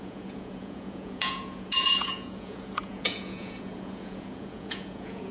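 Kitchen utensils and dishes clinking and knocking: a knock about a second in, a louder ringing clatter just after, then a few light clicks.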